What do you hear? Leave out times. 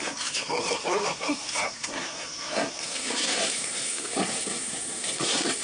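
Sloth bear sounds: a run of short, irregular calls and snuffling breaths.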